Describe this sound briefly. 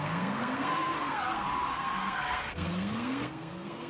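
BMW 2 Series coupés drifting, with tyres squealing and engines revving in repeated rising sweeps.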